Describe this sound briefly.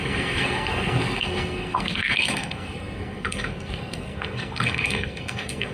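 Coconut milk poured from a ladle through a plastic funnel into a plastic bag, liquid splashing and dripping.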